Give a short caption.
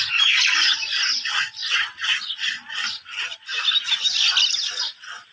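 Many small birds chirping continuously.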